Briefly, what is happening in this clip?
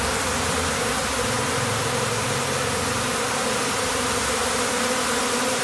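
Steady buzzing hum of a Japanese honeybee colony during swarming, with a mass of bees clustered on the hive front and many in flight around it.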